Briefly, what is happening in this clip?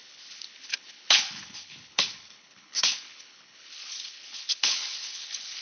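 Dry fallen leaves and brush rustling and crunching as someone works in undergrowth by hand, with about seven sharp snaps or knocks at irregular intervals.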